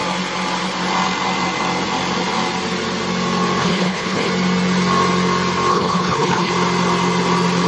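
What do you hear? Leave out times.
Corded jigsaw running at full speed, its blade cutting through a sheet of plywood with a steady buzzing and rasping.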